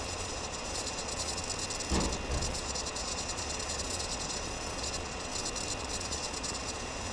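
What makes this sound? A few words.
background noise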